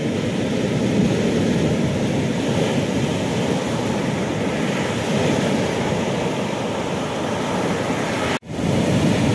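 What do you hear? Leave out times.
Heavy storm surf breaking and washing up the beach: a continuous deep rush that swells and eases with the waves.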